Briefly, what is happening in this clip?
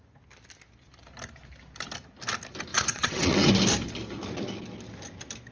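Scattered clicks.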